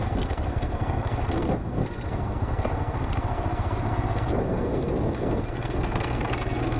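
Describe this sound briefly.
Royal Enfield Himalayan's 411 cc single-cylinder engine running as the motorcycle rides a rocky dirt trail, with frequent knocks from the bike bouncing over the rocks.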